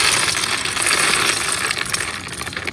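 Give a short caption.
Loose plastic LEGO bricks pouring out of a cardboard box and clattering onto a growing pile on a cloth mat.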